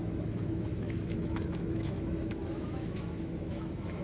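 Steady hum of a supermarket's refrigerated display cabinets, with a few short crackles of plastic food packaging being handled about one to two and a half seconds in.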